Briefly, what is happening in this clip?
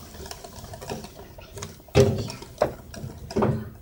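Hand wire whisk beating semolina cake batter in a glass bowl: quick, irregular clicks of the metal wires against the glass.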